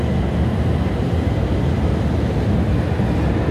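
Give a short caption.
Escalator running: a steady low rumble of the moving steps and drive.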